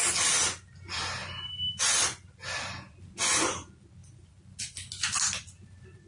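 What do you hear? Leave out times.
Quick, gasping breaths from a person with asthma struggling for air while using an inhaler, each a short hiss.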